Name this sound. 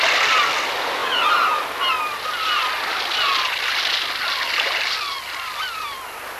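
seabirds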